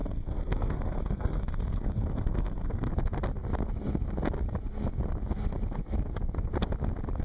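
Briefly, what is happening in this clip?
Steady low rumbling wind noise on the microphone aboard a raft under way on the river.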